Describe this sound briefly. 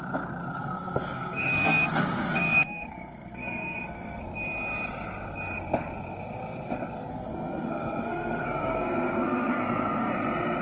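Diesel engines of a Manitou MBL 745HTS backhoe loader and a loaded tipper truck running steadily.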